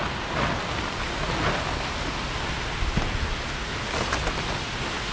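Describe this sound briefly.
Steady rush of falling water from a waterfall.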